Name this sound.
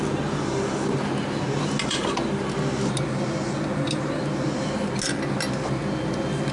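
wrench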